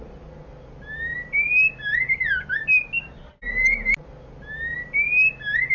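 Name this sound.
shama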